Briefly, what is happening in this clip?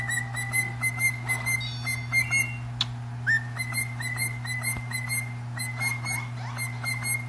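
Cockatiel whistling.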